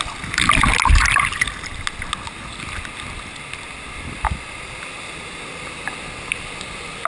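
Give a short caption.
River water splashing and sloshing against a camera at the waterline.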